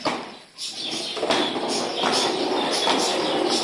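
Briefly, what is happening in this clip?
Hard plastic wheels of a child's ride-on toy rolling over a ceramic-tiled floor.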